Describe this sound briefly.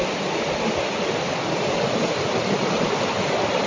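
Fast, turbulent river water rushing over shallow rapids and around old wooden bridge piles: a steady, even rushing noise.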